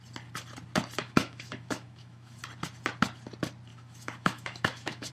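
A deck of tarot cards handled and shuffled by hand, giving a quick, irregular run of light slaps and clicks as the cards strike one another.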